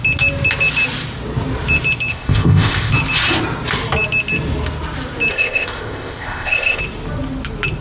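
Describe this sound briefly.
Wrist-watch pager receiver of a wireless calling system beeping in quick bursts of about four short high beeps, again and again, as it takes incoming calls from table call buttons. Sharp clicks of the buttons being pressed come between the bursts.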